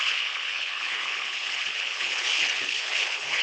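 Loud, steady sizzling and hissing as milk-soaked semolina hits hot ghee and golden caramelized sugar syrup in the pan and boils up in steam.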